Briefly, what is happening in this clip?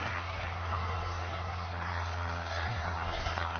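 Robinson R22 Beta helicopter's engine and rotor running with a steady drone as it flies low past.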